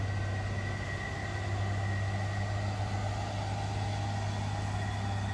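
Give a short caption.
Heavy diesel truck engine pulling steadily up a steep grade, a constant low drone.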